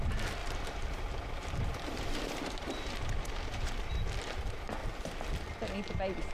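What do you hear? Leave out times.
Luggage being unloaded from a van: bags handled, with a few sharp knocks as a suitcase is set down, and low talk in the background.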